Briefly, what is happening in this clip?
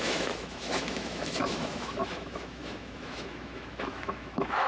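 Irregular rustling with light knocks and clicks.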